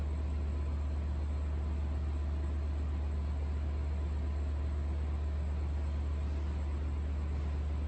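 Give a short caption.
A standing Long Island Rail Road diesel train idling at the platform. It makes a loud, steady low drone with a few faint, even hums above it, unchanging throughout.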